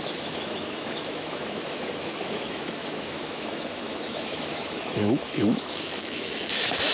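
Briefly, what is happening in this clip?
Steady outdoor background noise by a pond.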